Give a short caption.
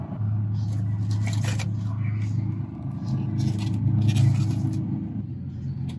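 Plastic food packages crinkling and tapping as they are picked off a shelf and dropped into a plastic shopping basket.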